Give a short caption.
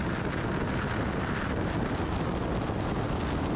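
Steady heavy wind rush on the microphone of a Kawasaki Ninja ZX-10R riding at high speed, with the bike's inline-four engine note faint beneath it, its pitch drifting slowly as the bike slows down.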